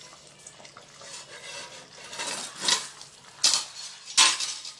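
A stainless steel lid and slotted spoon clattering as the lid is lifted off a clay pot of simmering curry: a few sharp metal clanks in the second half, the loudest near the end.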